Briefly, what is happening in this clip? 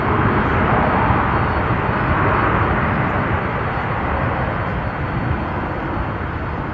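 Boeing 777-300ER landing.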